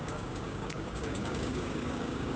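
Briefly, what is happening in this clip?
An engine running steadily with a constant low hum, under indistinct talk from several people.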